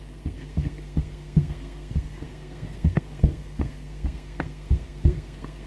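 Dry-erase marker writing on a whiteboard: a string of soft, irregular knocks and taps as the pen tip strikes and drags across the board, over a steady low hum.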